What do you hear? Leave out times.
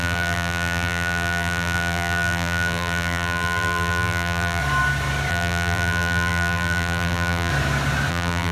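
Diesel engine of a one-third scale Flying Scotsman replica miniature locomotive running steadily, heard from the carriage behind.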